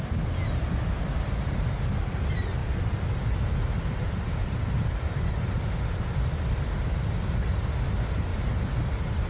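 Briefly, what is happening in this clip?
Horseshoe Falls at Niagara: the steady, deep rush of a huge volume of water plunging into the gorge, a constant noise heaviest in the low end.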